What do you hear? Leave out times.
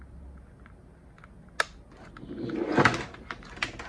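Handling noises from routing cables into the base of a Meeting Owl 3 speaker-camera.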